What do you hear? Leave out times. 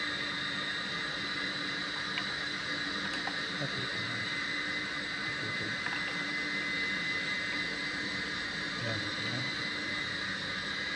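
Steady machine drone with a high, even whine, running without change in pitch or level.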